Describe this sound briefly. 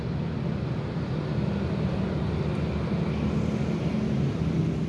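Steady road traffic noise, with motorbike engines running past on a busy road.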